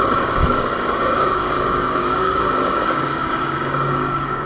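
Dirt bike engine running at low speed inside a corrugated metal culvert pipe, steady, with the engine pitch rising and falling near the end.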